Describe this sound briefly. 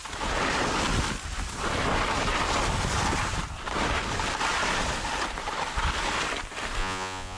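Wind rushing over the microphone, together with skis scraping and hissing across soft spring corn snow.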